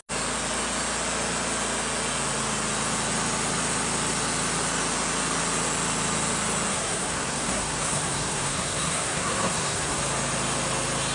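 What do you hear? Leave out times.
Wood-Mizer LT35 bandsaw mill running steadily at full speed, its band blade sawing through a walnut log.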